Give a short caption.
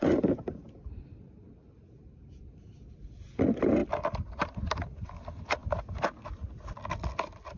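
Plastic clicks, knocks and scrapes from hands handling a small remote-control speedboat: opening its hull hatch and fitting the battery. The sharp clicks are scattered irregularly.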